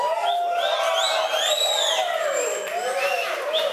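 Studio audience whistling and cheering: many voices and whistles overlap in rising-and-falling whoops.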